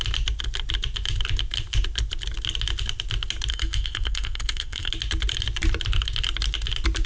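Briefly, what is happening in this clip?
Continuous typing on a mechanical keyboard with lubed, filmed linear switches (Gateron Black Ink housings with Kailh red stems) in a zebrawood plate and a polycarbonate Mekanisk Klippe T case, with GMK Hammerhead ABS keycaps.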